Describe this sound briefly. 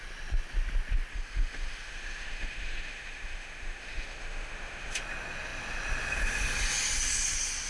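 Wind buffeting the microphone of a camera on a moving bicycle, mixed with road traffic noise.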